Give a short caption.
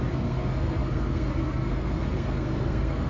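Steady in-cabin noise of a car driving slowly in traffic: a low engine and road hum with tyre noise on a wet road.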